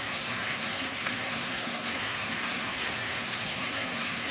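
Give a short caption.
Steady rushing noise of running water, even and unbroken, with no goose calls standing out.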